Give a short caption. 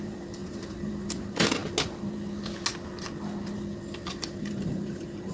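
A few sharp clicks and taps from a TV circuit board being handled.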